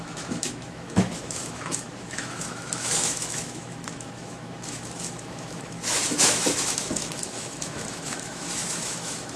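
A puppy scrambling inside a fabric play tunnel: irregular rustling of the tunnel fabric and scratching of paws. There is a sharp knock about a second in and a louder rustle about six seconds in.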